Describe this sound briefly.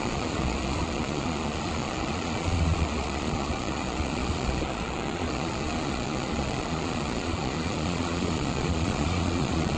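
Ocean surf breaking and washing up the beach in a steady rush.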